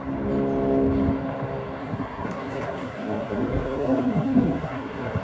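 Steady motor drone made of a few held tones over a rushing bed, swelling and easing off a few times.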